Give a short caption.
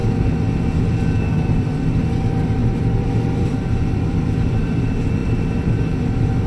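Combine harvester cutting soybeans, heard from inside the cab: a steady engine and machinery drone with a faint high whine that comes and goes.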